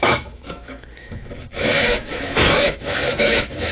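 A single sharp knock, then a brass-backed hand tenon saw rip-cutting down a tenon cheek in wood. The rasping saw strokes start a little under two seconds in and come at a steady pace, a bit more than one a second.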